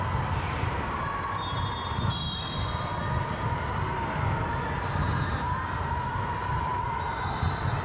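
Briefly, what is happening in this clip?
Echoing gym din around a volleyball match: volleyballs being hit and bouncing, sneakers squeaking several times, and a murmur of voices.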